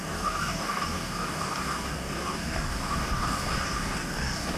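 Water sloshing against a moving kayak's hull over a low rumble of wind on the microphone, with a faint wavering high tone that comes and goes.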